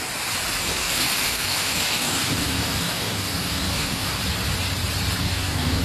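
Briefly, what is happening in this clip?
A vehicle driving through floodwater over a road, its wheels throwing up spray.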